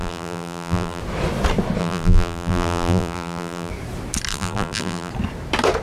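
Handling of a Nerf Longstrike CS-6 plastic toy blaster on a carpeted floor: a few soft thumps of movement in the first half, then a quick run of sharp plastic clicks and taps near the end.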